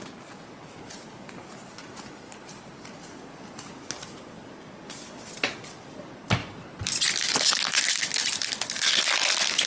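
A few soft clicks and a single tap, then from about seven seconds in a loud, dense crinkling and tearing of a foil trading-card booster pack wrapper being ripped open.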